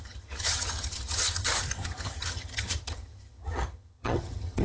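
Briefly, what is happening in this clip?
Foil wrapper of a trading-card pack crinkling and tearing as it is pulled open.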